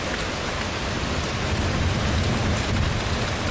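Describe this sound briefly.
Heavy rain pouring steadily on trees and foliage. Deep low rumbles swell under it several times.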